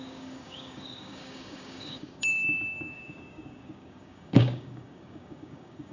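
A single bright bell-like ding that rings and fades over about a second and a half. About two seconds later comes a sharp thump, the loudest sound here, of hands slapping down on a table.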